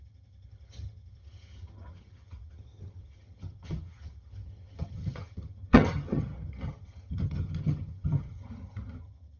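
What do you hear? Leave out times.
Knocks and clatter of a wooden cabin floor hatch panel being handled, lifted and set back down, in two loud runs.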